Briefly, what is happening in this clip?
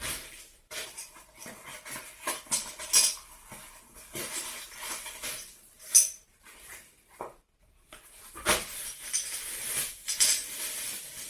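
Plastic postal mailer and the plastic wrapping inside it crinkling and rustling as they are handled and pulled open, in stop-start bursts with sharp clicks, and metal clinks from a three-jaw adjustable oil filter wrench as it is taken out.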